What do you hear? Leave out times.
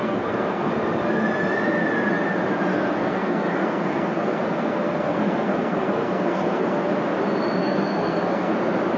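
A Lima Metro Line 1 Series 9000 electric train pulls into the station and brakes to a stop.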